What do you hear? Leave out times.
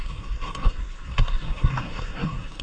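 Paddle strokes splashing as a small boat is paddled through calm water.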